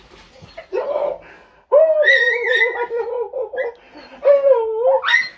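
Cocker spaniel whining in excited greeting: a long, high, wavering whine of about two seconds, then another that climbs sharply in pitch near the end.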